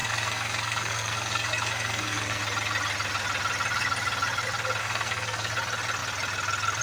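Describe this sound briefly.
New Holland tractor's diesel engine running steadily while the tractor is driven, a constant low hum.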